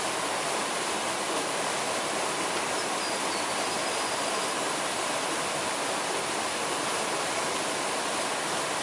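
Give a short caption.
Steady rushing water, like a stream or small waterfall, an even hiss with no rhythm.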